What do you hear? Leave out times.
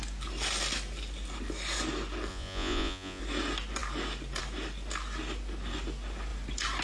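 Close-up crunching and chewing of a frozen ice block topped with frozen passion fruit pulp and seeds. Many sharp, irregular cracks sound as pieces are bitten off and crushed between the teeth, over a steady low hum.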